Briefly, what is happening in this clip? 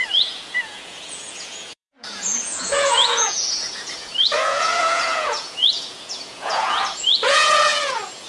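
Wild birds chirping with many quick, high chirps.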